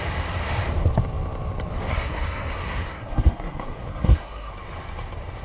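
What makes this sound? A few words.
motorcycle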